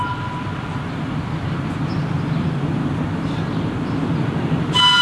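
Battery-electric locomotive of a 15-inch-gauge park railway running with its train of coaches, a steady low rumble under its horn. The end of one horn blast is heard just at the start, and a short blast comes about five seconds in.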